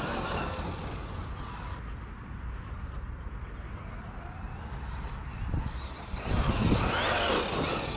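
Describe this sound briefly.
Wind rumbling on the microphone.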